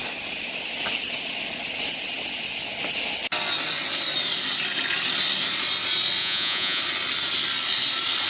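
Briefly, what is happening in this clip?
Table saw ripping thick hardwood boards: a loud, steady cutting noise from the blade in the wood.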